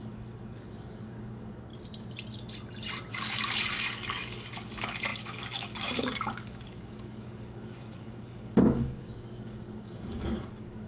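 Dark red hibiscus concentrate poured in a stream into a ceramic pitcher for about four seconds. About eight and a half seconds in there is a single loud, sharp knock as the emptied container is set down on the counter, followed by a lighter knock.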